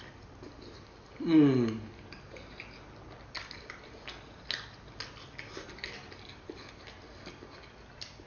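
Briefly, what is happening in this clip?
Close-up eating sounds: wet chewing and small mouth clicks, with fingers picking at rice on a steel tray.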